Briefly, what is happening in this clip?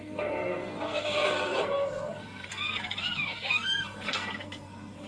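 JCB 3DX backhoe loader's diesel engine running with a steady low hum, with repeated knocks and clatter as the backhoe bucket digs into the soil pile and dumps it.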